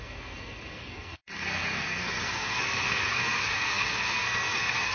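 Mercedes-Benz C280 W204 V6 idling, then, after a cut about one and a half seconds in, heard close at the accessory belt drive: a loud, steady high whine from the belt tensioner pulleys over the idle. The mechanic takes it for a bad tensioner, calling its sound very loud.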